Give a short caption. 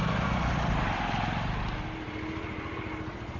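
Motorcycle engine running steadily while wading through deep floodwater, with the water nearly up to the spark plug and the exhaust under water.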